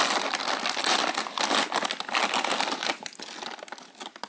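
A foil-lined plastic snack packet crinkling as hands tear it open, a dense crackle that thins out and dies away after about three seconds.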